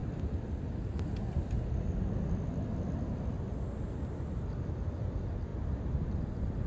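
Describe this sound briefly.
A steady low rumble of outdoor background noise, uneven and gusty in texture, with a faint thin high whine that comes and goes.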